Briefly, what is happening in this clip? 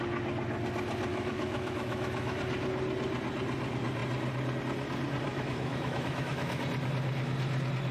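Diesel locomotive engine running close by with a steady low drone and a fast, even throb.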